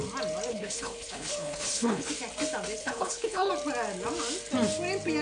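Water spraying from a sink hose with a brush head onto a wet painting on paper, a steady hissing spatter as it is scrubbed over the surface.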